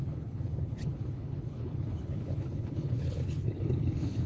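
Car cabin noise while driving slowly over a wet cobblestone street: a steady low rumble of engine and tyres, with a few faint ticks.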